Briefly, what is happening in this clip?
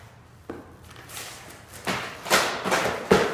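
Two terriers chewing at cardboard boxes and shaking them: irregular rustling, ripping and crackling of cardboard, with thumps as the boxes knock on a hard floor.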